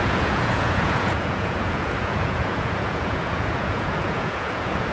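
Wind buffeting the microphone: a steady, unsteady low rumble under a hiss that thins slightly about one and a half seconds in.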